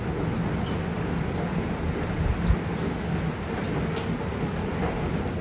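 Steady heavy rain on a corrugated sheet-metal house, with a few faint clicks.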